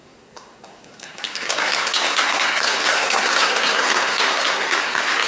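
Audience applauding. The clapping starts about a second in, swells quickly and settles into steady, dense applause.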